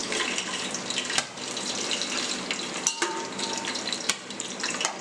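Whole spices sizzling and crackling in hot vanaspati (Dalda) in an aluminium pot while a steel spoon stirs them, with a couple of sharp clicks of the spoon against the pot.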